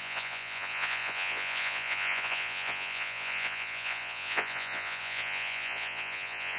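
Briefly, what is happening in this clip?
Sparrow meat in spice paste sizzling in hot oil in a wok, a steady frying hiss with small scattered pops.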